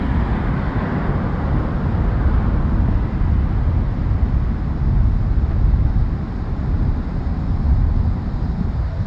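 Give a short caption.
Road traffic noise from nearby streets and the bridge above: a steady rumble of cars.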